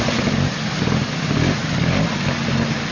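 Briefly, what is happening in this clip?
Trials motorcycle engine revving up and down in short bursts as it is ridden up a rocky stream, with water splashing and rushing under the wheels.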